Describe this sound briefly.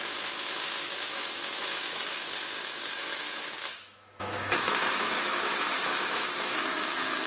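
MIG welder arcing on steel tube.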